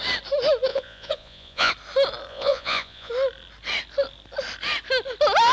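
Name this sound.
voice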